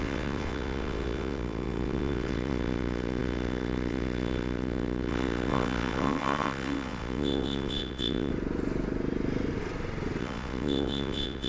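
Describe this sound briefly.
BMW G310RR's single-cylinder engine running at low road speed, its revs rising and falling as it is ridden.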